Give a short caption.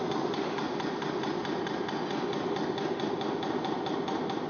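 Hydraulic breaker on an excavator arm hammering its chisel into a brick wall: a rapid, even stream of blows that runs without a break.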